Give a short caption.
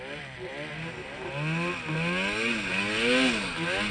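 Turbocharged Arctic Cat snowmobile engine under throttle in deep powder, its revs rising and falling over and over.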